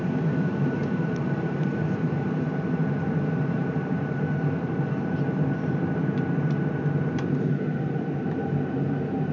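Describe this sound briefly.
Boeing 737-800's CFM56-7B turbofan engines running at low power, heard from inside the cabin over the wing.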